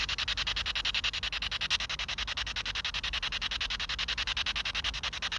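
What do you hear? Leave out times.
Steady static hiss with a fast, even flutter through it, from a ghost-hunting device's speaker left running to give off noise.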